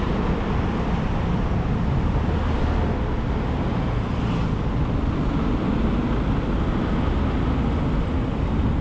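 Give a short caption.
Steady engine and road noise from riding a motorcycle in slow city traffic, with other motorcycles and cars running close by.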